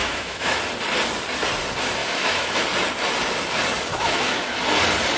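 Matchsticks burning in a chain, a steady hiss with faint crackling.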